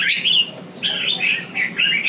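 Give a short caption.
Female red-whiskered bulbul calling.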